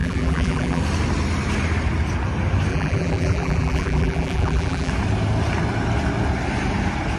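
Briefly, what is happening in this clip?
Wind buffeting a phone microphone, a steady low rumble, over an even wash of outdoor noise.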